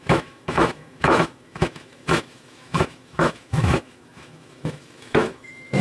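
Kitchen knife chopping garlic cloves, a short knock about every half second at an uneven pace.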